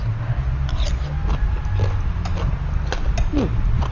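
Close-up chewing and crunching of crisp raw vegetables, with a metal spoon clinking and scraping on a ceramic plate near the end, over a steady low hum.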